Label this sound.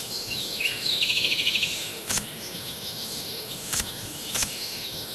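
birds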